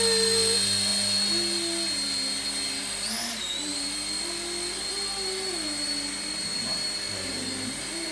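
A toy remote-control helicopter's small electric motors and rotors whining at a high pitch as it flies, loudest just after lift-off. The pitch briefly rises and dips about three and a half seconds in.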